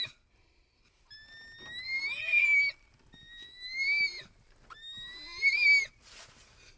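Adult male orangutan making four high, whistle-like squeaks through pursed lips, each rising in pitch, the later ones about a second or more long.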